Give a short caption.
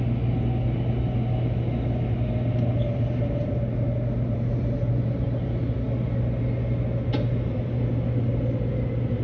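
Interior of a Taiwan High Speed Rail train running at speed: a steady, loud rumble with a constant low hum beneath it.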